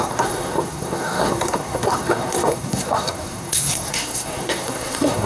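Scattered light clicks and metallic clinks of small engine parts and tools being handled, the sharpest clink about three and a half seconds in.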